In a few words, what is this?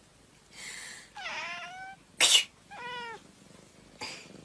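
cat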